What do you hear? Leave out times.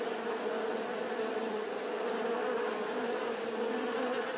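Many honeybees buzzing together in a continuous, steady drone.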